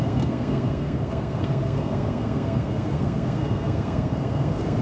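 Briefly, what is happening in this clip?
Steady cabin roar of a CRJ700 regional jet climbing out after takeoff: its two rear-mounted turbofan engines and the rushing airflow, heard from inside the cabin. A faint steady high whine runs along over the roar.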